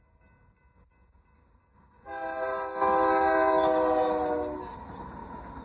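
Union Pacific freight locomotive's multi-note air horn blowing a long blast about two seconds in as the lead engine reaches the crossing. Its chord slides a little lower in pitch as it passes and stops about four and a half seconds in, leaving the steady rumble of the train rolling through.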